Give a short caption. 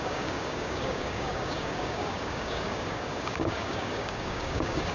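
Outdoor ambience: a steady hiss, with scattered sharp clicks and a few faint, short, high chirps.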